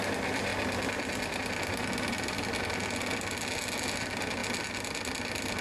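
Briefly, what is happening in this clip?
Hotpoint tumble dryer running with its casing open: the electric motor hums steadily and turns the drum through its drive belt, with a continuous mechanical whir.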